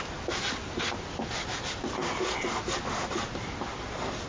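Vinyl decal being handled and rubbed down onto the boat's hull: irregular scratchy rubbing with a sharp click at the start and small clicks and taps over the next few seconds, thinning out near the end.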